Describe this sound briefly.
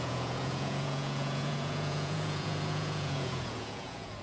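Subaru Legacy B4 tuned by STI's boxer engine idling.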